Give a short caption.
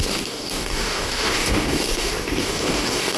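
Dry reeds and bare shrub twigs rustling and crackling against clothing and the fishing rod as someone pushes through a thicket on foot.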